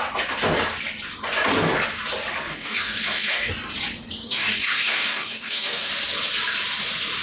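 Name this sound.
faucet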